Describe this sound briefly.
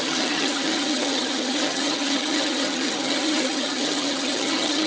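Electric cement mixer converted into a rotary compost and soil sifter, its motor turning the empty wire-mesh drum.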